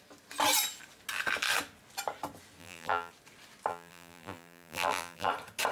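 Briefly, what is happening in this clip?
Kitchen knife slicing a celery stalk thinly on an end-grain wooden cutting board.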